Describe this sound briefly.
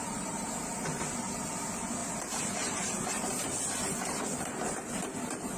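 Busy kitchen clatter: repeated hard knocks and metal clanks of utensils over a steady noisy background.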